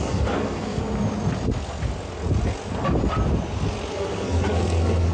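Excavator diesel engine running while its hydraulic grab handles broken concrete, with several knocks and clunks of concrete and steel, the loudest about one and a half seconds in. The engine hum deepens and grows steadier near the end.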